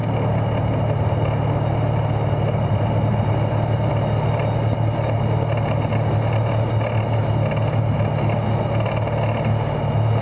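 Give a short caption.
Two-foot-gauge geared locomotive heard from beneath while it runs, its internal-combustion engine and driveshaft giving a steady low drone. A fainter high whine and the noise of the wheels on the rails lie over the drone. The sound holds even throughout.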